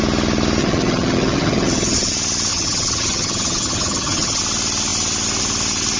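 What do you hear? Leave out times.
Table-mounted circular sawmill blade running and ripping coconut wood into beams: a steady machine hum with a hiss of the cut.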